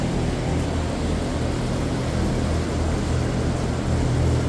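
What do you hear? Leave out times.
Large cattle-shed fans running steadily: a constant low hum with a rush of moving air.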